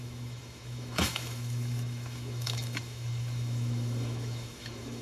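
A steel survival shovel's sharpened blade edge chops into a fallen log once, a single sharp hit about a second in, followed by a couple of fainter clicks. A steady low hum runs underneath.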